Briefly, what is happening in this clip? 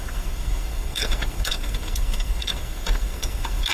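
Sharp plastic clicks and clacks of a plastic geocache box being unlatched and its lid opened by hand.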